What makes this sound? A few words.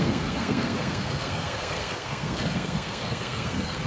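rain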